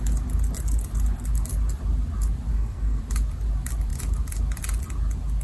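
Wig lace being cut close to the hairline: a string of small, irregular, crisp clicks and snips. A low hum runs underneath.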